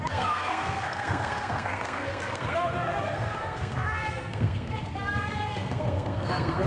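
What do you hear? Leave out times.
Basketball game sounds on a hardwood gym floor: a ball bouncing.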